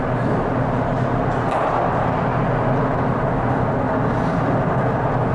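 A single sharp knock about one and a half seconds in, a cricket ball struck by the bat, over a steady low hum.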